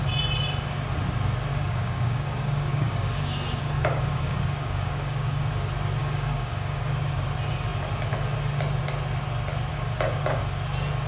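Steady low hum, with two faint clicks about four and ten seconds in as a knife cuts through a toasted cheese sandwich on a plate.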